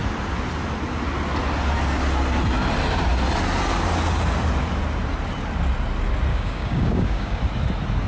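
City street traffic: a van drives past close by, its engine and tyre noise swelling to a peak near the middle and then fading, over a steady low rumble.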